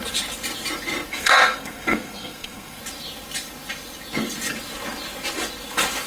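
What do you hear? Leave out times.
Scattered light metallic clinks and knocks as hands and an aerosol can are worked among the parts of a car's engine bay.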